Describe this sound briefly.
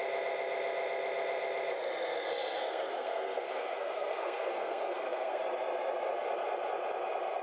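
Simulated truck engine idling steadily from an RC model fire engine's sound module, thin and without deep bass as from a small speaker.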